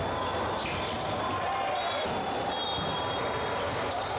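Busy multi-court volleyball hall din: volleyballs struck and bouncing on hardwood floors, many sharp knocks over a steady background of voices calling out in a large hall.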